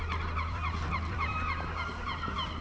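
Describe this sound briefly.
A flock of birds calling: many short calls overlapping one another without a break.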